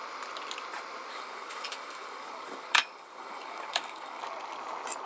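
Small clicks and knocks of things being handled on a kitchen counter, with a sharp click about two and a half seconds in and a smaller one a second later, over a steady hiss.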